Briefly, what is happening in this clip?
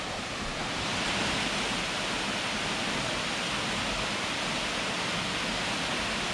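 A 50-foot waterfall plunging down a rock gorge into a pool.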